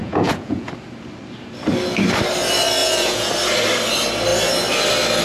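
A few sharp knocks as hands work bolt plates into the plastic kayak hull. About two seconds in, a power tool starts and then runs steadily with a loud hiss.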